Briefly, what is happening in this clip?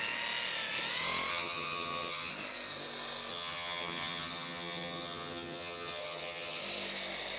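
Small cordless dual-action polisher with a 12 mm orbit and a 3-inch foam pad, run at its lowest speed while working compound into piano black trim.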